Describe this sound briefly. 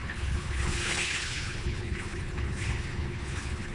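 Komatsu forklift's engine running steadily close by.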